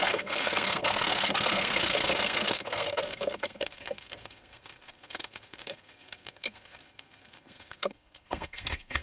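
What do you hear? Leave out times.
Plywood and dowel pieces being handled, fitted together and set down on a hard surface: scattered light wooden knocks and clicks.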